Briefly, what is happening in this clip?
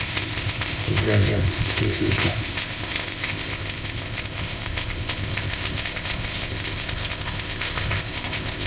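Egg fried rice with pork sausage sizzling in a frying pan while a wooden spatula stirs and turns it, with a steady hiss and occasional sharp clicks of the spatula against the pan.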